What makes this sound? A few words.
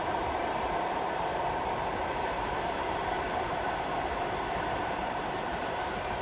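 passenger train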